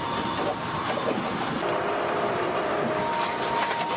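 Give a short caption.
Crusher machine crunching and grinding material: a continuous loud crackling and rattling clatter.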